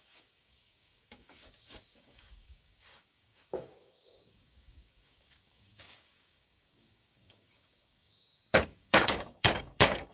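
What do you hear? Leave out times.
Repeated sharp tool blows on bamboo: a few single knocks.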